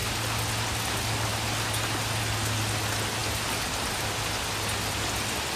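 Steady rain falling, an even hiss, with a low constant hum underneath.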